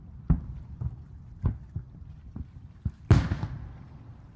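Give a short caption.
Aerial firework shells bursting.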